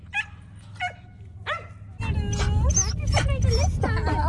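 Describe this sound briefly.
A dog whining and yipping in excitement.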